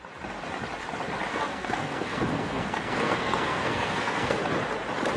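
Loud, steady roar of a debris-laden flash flood, with the rumble of a multi-storey building collapsing into it; the roar swells about half a second in.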